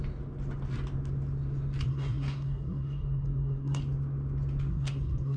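Dog nail clippers cutting a puppy's nails: several sharp clicks, roughly one a second, over a steady low hum.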